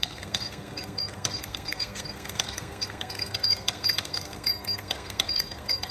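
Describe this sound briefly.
Hand pump of an Enerpred RTA-50 hydraulic cable cutter worked by its lever.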